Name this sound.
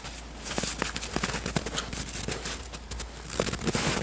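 wild boar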